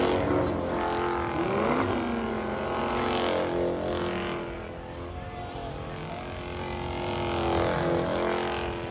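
A Dodge Challenger drifting in circles: its engine revs rise and fall over and over while the spinning rear tyres screech and smoke, loudest about half a second in and again near the end.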